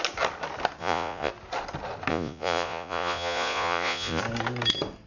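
Clear plastic blister packaging crackling and rustling in irregular clicks as metal model parts are pulled out of it by hand.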